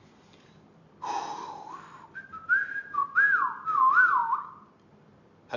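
A man whistling a short tune: a breathy start about a second in, then clear notes sliding up and down in wavy glides, stopping shortly before five seconds.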